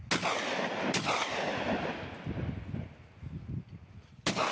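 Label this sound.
gunshot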